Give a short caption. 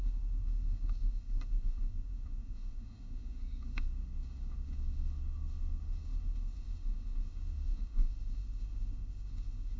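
Car driving, heard from inside the cabin: a steady low rumble of engine and road noise.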